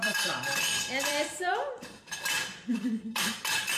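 Metal tubes of a wheeled frame clanking and rattling against each other and the stone floor as they are handled, a string of sharp knocks with a thin metallic ring.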